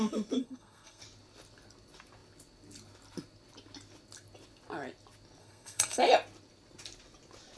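A woman laughing briefly, then faint chewing and mouth sounds of eating close to the microphone. A short vocal sound about four and a half seconds in and a louder one just after six interrupt the chewing.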